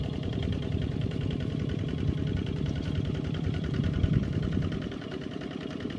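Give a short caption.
Single-cylinder diesel engine of a Kubota ZT140 walking tractor running steadily under load with a fast, even chugging beat as it pulls its cage wheels through paddy mud.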